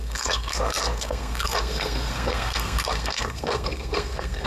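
A person chewing a mouthful of grilled pork makchang (large intestine), heard as many irregular short clicks.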